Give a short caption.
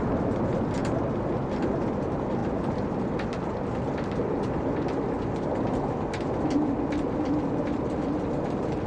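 Wood fire burning in a fireplace: a steady low rumble of flames, with scattered small crackles and pops from the burning logs.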